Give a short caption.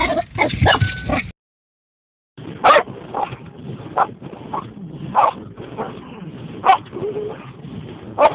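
Dogs barking and yipping in short sharp calls at moving windshield wipers.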